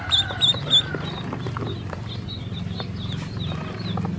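Ducklings peeping: a quick string of short high peeps in the first second, then fainter scattered peeps, with sharp taps as their bills peck at feed on a plastic tub, over a low steady hum.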